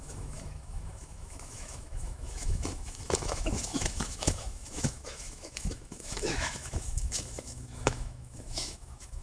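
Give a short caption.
Boxing gloves smacking punch mitts in quick runs of combinations, with footsteps shuffling on grass.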